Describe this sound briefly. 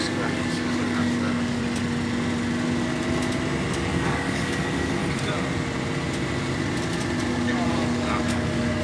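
A Plaxton Centro single-deck bus's diesel engine and drivetrain, heard from inside the passenger cabin while it drives, with a steady drone and whining tones that rise and fall in pitch as it accelerates and changes gear.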